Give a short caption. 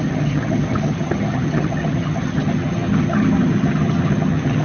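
Outdoor background noise.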